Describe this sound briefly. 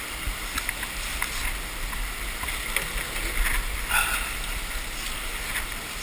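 Wind buffeting the microphone over choppy river water slapping against a kayak hull, a steady low rumble with a watery wash.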